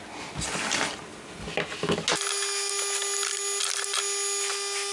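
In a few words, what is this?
heat gun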